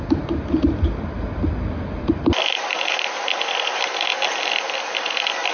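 Light irregular clicks and small scrapes of fingers picking loosened screws out of a phone's mid-frame and handling the phone's hard plastic and metal parts. About two seconds in, the sound turns abruptly thinner and brighter.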